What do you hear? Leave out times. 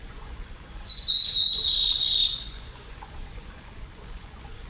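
Male blue-and-white flycatcher singing.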